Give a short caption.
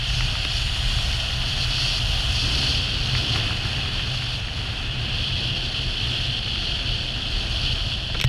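Wind rushing over a skydiver's helmet-camera microphone during parachute canopy flight: a steady low rumble with a hiss that fades and returns several times.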